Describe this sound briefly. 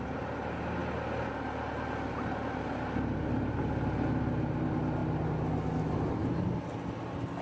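Kato HD512E hydraulic excavator's diesel engine running steadily under working load, heard close up from the machine, as the boom and bucket dig and dump mud.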